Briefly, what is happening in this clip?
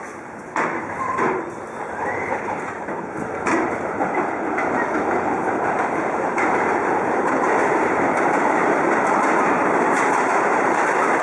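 New York City Subway R160A train pulling into the station.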